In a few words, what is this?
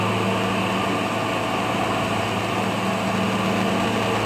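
irradiator mechanism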